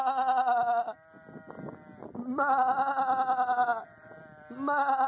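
Sheep bleating: three long, loud, quavering bleats, the third starting near the end, with fainter calls between them.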